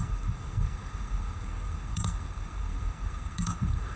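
A few faint clicks of a computer pointing device over near silence: one right at the start, one about two seconds in, and a quick pair near the end.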